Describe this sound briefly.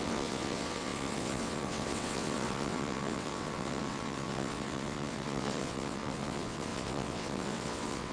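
Honda CBR600F2 inline-four engine under way on a moving motorcycle, heard through heavy wind rush on the microphone.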